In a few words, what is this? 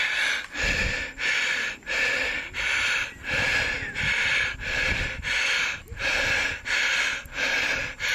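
breathing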